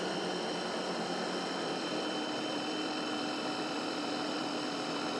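Electric food chopper's motor running steadily at full speed with a high whine, its blade mixing a thick cake batter of eggs, sugar and flour.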